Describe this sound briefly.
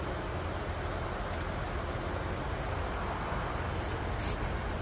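Meat sizzling over a charcoal grill, with scattered sharp crackles and pops from the coals and dripping fat.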